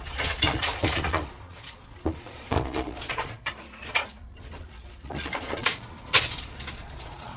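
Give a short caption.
Wooden bed frame being taken apart and lifted out: a run of irregular knocks, bangs and clatter of timber.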